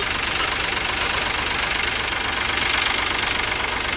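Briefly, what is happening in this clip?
Vintage farm tractor engines running steadily as they plough.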